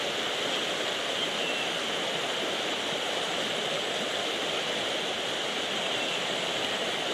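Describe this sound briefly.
Shallow river rushing over a rocky bed.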